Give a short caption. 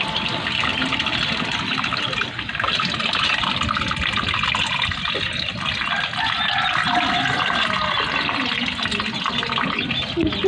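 Chickens clucking on and off.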